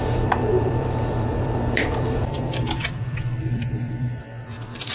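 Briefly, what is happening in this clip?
Close hand work on fuel injector connector clips: red twist ties being looped and twisted around the clips, heard as scattered small clicks and rustles.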